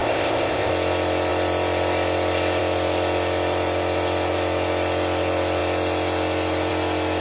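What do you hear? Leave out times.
Air-driven vacuum extractor running steadily: compressed air hissing through it while dirty oil and flushing fluid are sucked out of the engine into its clear canister, over a steady hum.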